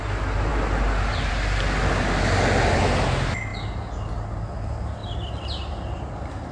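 Rushing noise of road traffic swelling as a vehicle passes, cut off abruptly about three and a half seconds in. A quieter outdoor background with a few short bird chirps follows.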